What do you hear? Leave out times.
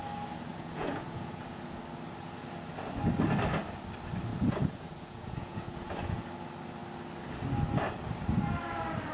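Doosan log loader at work: its diesel engine and hydraulics run with a steady whine.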